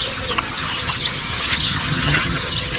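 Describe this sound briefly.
Outdoor garden ambience: small birds chirping over and over, with an insect buzzing in short passes near the microphone.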